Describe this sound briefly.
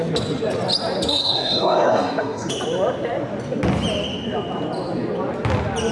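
Echoing gym noise at a pickup-style basketball game: voices of players and onlookers, a basketball bouncing on the hardwood floor, and short high sneaker squeaks.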